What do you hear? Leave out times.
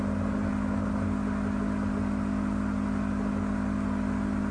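A steady motor hum with a whir, unchanging in level throughout.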